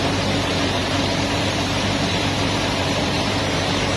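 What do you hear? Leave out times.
Yanmar YH700 combine harvester running steadily, its diesel engine and unloading auger working as grain is discharged from the auger spout into a sack. An even, unchanging machine noise with a steady low hum.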